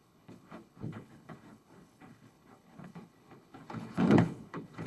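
An animal's feet knocking and scraping on a hollow plastic toy, a string of light knocks with a louder rattling clatter about four seconds in.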